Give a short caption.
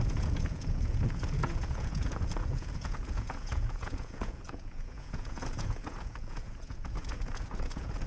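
Mountain bike riding down a rough trail: a dense, irregular clatter of tyres over stones and the chain and frame rattling.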